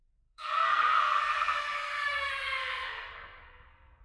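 A long horror-style scream that starts abruptly about half a second in, then slides slowly down in pitch and fades away over about three seconds.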